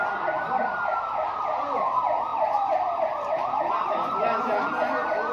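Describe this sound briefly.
Two sirens sounding at once.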